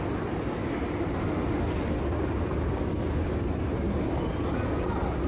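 Shopping-mall background noise at an escalator: a steady low rumble with a faint murmur of voices.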